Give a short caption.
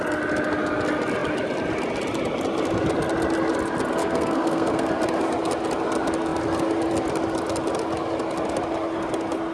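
G-scale model freight train rolling past on garden-railway track, its wagon wheels rattling and clicking rapidly over the rail joints, over a steady whine.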